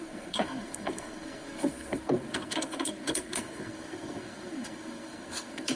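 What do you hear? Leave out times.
Scattered light metallic clicks and taps of a T-handle chuck key working the jaw screws of a 4-inch independent lathe chuck, gripping and adjusting a brass bar.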